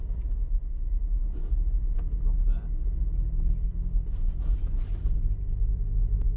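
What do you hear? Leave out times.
Suzuki 4x4 crawling over a rough, rutted dirt track, heard from inside the cab: a steady low rumble with an engine hum and occasional knocks and rattles as it goes over bumps.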